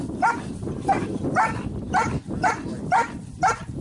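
A puppy barking steadily at a helper holding a bite pillow, about two sharp barks a second, in the agitation stage of protection training.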